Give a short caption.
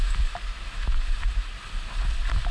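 Skis hissing and scraping over wet, slushy spring snow on a descent, with wind buffeting the microphone as a low rumble.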